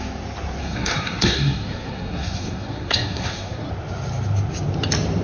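A few sharp clicks and taps of hard plastic and metal being handled as a clear acrylic stand piece is fitted to a Brompton folding bike's crank. The loudest click comes about one and a half seconds in, with others about three and five seconds in.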